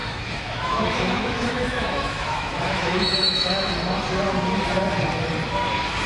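Sports-hall ambience during a roller derby jam: skate wheels rolling and knocking on the hard floor, with background voices echoing through the large hall. A short, steady high tone sounds a bit over two and a half seconds in.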